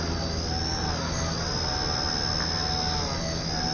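Blade Nano S2 micro electric RC helicopter pirouetting in a hover: a faint high-pitched motor and rotor whine that slowly wavers up and down in pitch as it spins on the rudder alone, held in place by its pirouette compensation.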